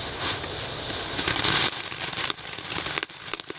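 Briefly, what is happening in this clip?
Ground fountain fireworks spraying.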